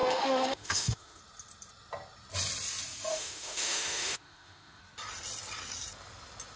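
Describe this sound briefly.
A string of short cooking sounds cut one after another.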